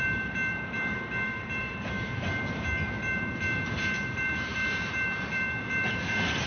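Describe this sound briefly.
Double-stack container freight train rolling past: a steady rumble of steel wheels on rail with a pulsing, rhythmic clatter of the cars, over a steady high-pitched tone.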